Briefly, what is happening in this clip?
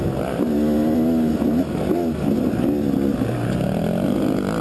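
KTM dual-sport motorcycle engine being ridden off-road, its pitch rising and falling repeatedly with throttle and gear changes.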